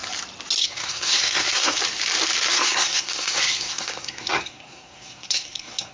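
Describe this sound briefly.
Plastic poly mailer crinkling and rustling loudly as it is torn open and a box is pulled out of it. A single knock follows.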